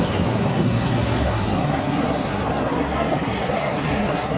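Helicopter engine and rotor giving a steady low drone with a fast even beat.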